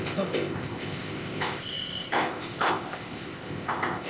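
Table tennis ball being hit by paddles and bouncing on the table during a rally: four sharp clicks in the second half, irregularly spaced, the loudest about two and a half seconds in.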